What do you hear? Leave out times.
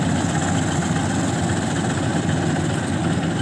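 Rice combine harvester engine running steadily under load while it cuts standing rice.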